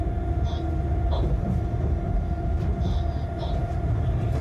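Locomotive running light, heard from its cab: a steady rolling rumble with a constant hum, and a few short high squeaks as the wheels run through curving track and points.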